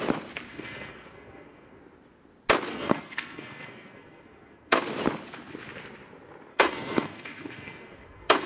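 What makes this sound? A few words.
rifle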